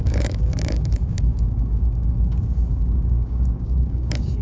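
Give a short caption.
Steady low rumble of a moving vehicle's engine and tyres, heard from inside the cabin while driving.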